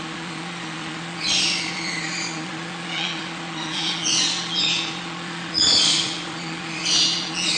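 Parrots calling in an aviary: a run of short, shrill screeches and chirps at irregular intervals, the loudest about five and a half seconds in. A steady low hum runs underneath.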